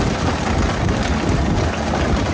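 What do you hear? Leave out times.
Dense, rain-like hiss of a pole-and-line boat's water sprayers spattering on the sea, full of quick thuds and slaps as skipjack tuna are jerked from the water and land on the deck.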